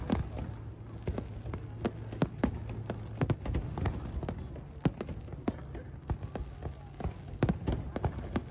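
Aerial firework shells bursting, many sharp bangs in quick irregular succession over a low continuous rumble.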